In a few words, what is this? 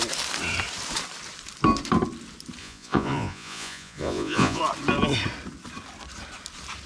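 trailer wheel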